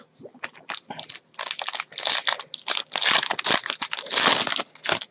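Foil wrapper of a football trading-card pack crinkling and crackling as it is torn open and handled. A few light rustles at first, then dense crinkling from about one and a half seconds in.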